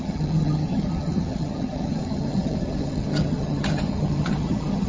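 A steady low mechanical hum, with three sharp clicks in the second half.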